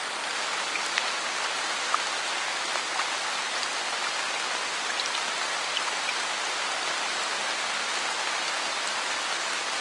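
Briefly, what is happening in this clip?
A steady, even hiss like rain, with scattered faint ticks like drips.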